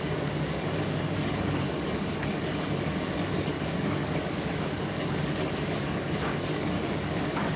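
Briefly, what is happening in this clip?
Indesit IDC8T3 condenser tumble dryer running steadily.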